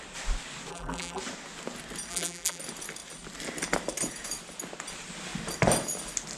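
Horse being untacked in a stable: scattered clinks and knocks of saddle fittings and buckles being handled, with shuffling on the bedding and a louder knock about six seconds in.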